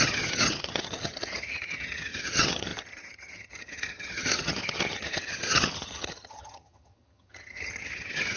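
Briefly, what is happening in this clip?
Curved clear plastic sheets set over a pair of binaural microphones, rubbed and scraped by a metal tool.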